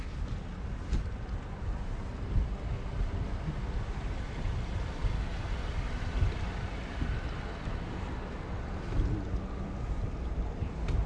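Wind buffeting the microphone of a camera on a moving bicycle: a gusty low rumble that rises and falls.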